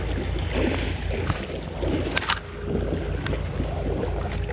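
Water lapping against a plastic sit-on-top kayak hull over a heavy low rumble, with a few sharp knocks about one and a half and two and a half seconds in. A faint steady hum joins from about three seconds in.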